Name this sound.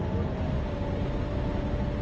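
bus cooling fan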